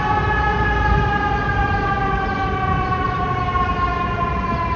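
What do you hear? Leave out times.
FDNY fire engine's siren, a single long wail that falls slowly and steadily in pitch, typical of a mechanical Q-type siren coasting down, over a low rumble of street traffic.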